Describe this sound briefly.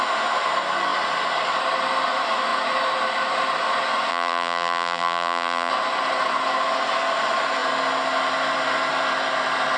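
Electric-driven hydraulic pump of an RC Liebherr 956 excavator model, rebuilt with a 36-bar hydraulic system, running with a steady whine as the boom and bucket move.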